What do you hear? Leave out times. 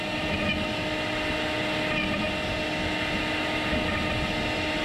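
Avid CNC router spindle running with its bit V-carving into a hardwood board: a steady pitched whine over a cutting hiss.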